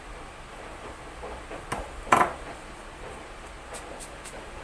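A small glass spice jar knocked down onto a wooden countertop: a light tap, then a sharp knock a little after two seconds in, followed by a few faint clicks.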